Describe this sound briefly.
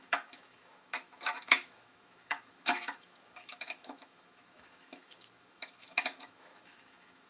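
Irregular small clicks and taps of screws and small metal hardware being handled and fitted into a 3D printer's motor mount on an aluminium extrusion frame.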